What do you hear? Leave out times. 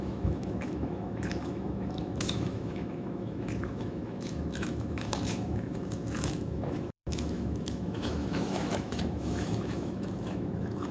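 Close-miked chewing and biting of fried chicken wings: mouth sounds with scattered short crunchy clicks, a few of them much louder, over a low steady hum.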